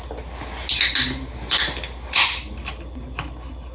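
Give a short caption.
Scattered sharp clicks and taps.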